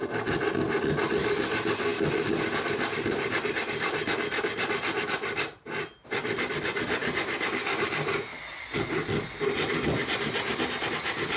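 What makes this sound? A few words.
hand saw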